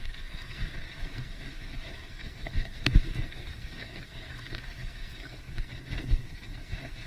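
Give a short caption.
Mountain bike ridden over a dirt and gravel track: steady tyre crunch and drivetrain noise with the ticking buzz of its Hope Pro 4 rear hub, and sharp rattles and knocks over bumps.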